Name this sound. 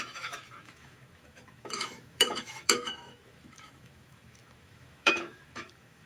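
spoons and bowls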